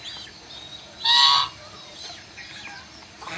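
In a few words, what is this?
goose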